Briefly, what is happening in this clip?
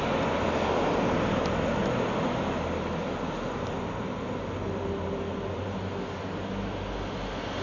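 Steady road traffic: cars passing on a multi-lane city road, engine rumble and tyre noise.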